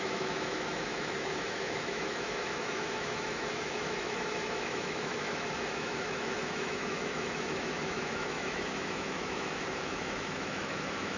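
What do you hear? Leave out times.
Electric carpet-scrubbing machine with a rotating brush, running steadily as it agitates cleaning solution into a wet, heavily soiled carpet: a steady motor hum over an even hiss.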